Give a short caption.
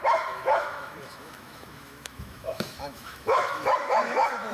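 German shepherd barking in short, quick bursts.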